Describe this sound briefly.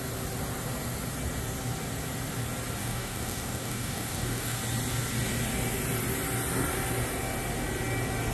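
Tongtai TMV-510T CNC vertical mill running.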